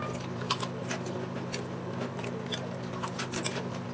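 Mouth noises of a man eating a forkful of ramen topped with crunchy Takis chips: a scattering of faint, irregular clicks and crunches as he chews, over a faint steady hum.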